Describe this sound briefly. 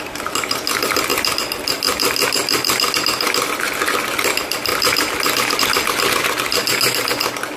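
Small wire whisk beating an egg by hand in a ceramic bowl: rapid, even clicking of the wires against the bowl, coming in louder and softer spells. The egg is being beaten until frothy.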